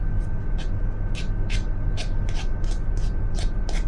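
A metal spoon scraping and tapping against a small ceramic ramekin in quick, irregular short strokes, roughly three a second, smoothing whipped egg white into the mould.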